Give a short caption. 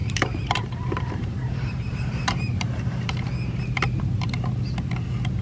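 A small engine running steadily, a low even hum, while a bird repeatedly gives quick runs of short high chirps. There are a few sharp clicks along the way.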